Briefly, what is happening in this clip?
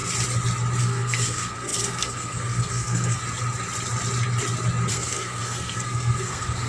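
Steady background hiss with a low hum and a faint high steady tone, dotted with a few faint clicks.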